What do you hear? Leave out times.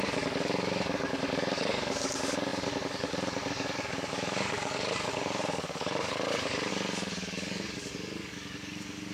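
Rebuilt RE 500 single-cylinder racing motorcycle being push-started, on its first start since a rebuild with a new piston and titanium valves.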